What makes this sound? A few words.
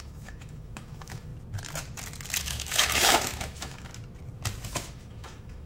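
card pack wrapper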